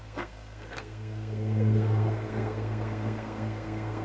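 A steady low hum, like a small motor running, that swells in about a second in, after a couple of light knocks.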